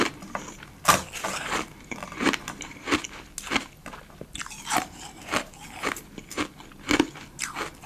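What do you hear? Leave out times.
Chunks of white powdery ice being bitten and chewed.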